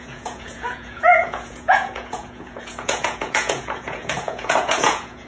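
A French bulldog gives two short, sharp yips about one and one and a half seconds in. Then comes a quick run of short noisy snaps and clicks.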